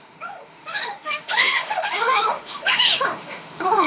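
A dog whining and yelping in short, repeated cries that rise and fall in pitch, among people's voices.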